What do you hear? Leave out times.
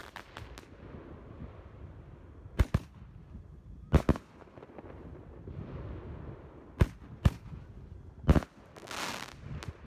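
Roman candles firing.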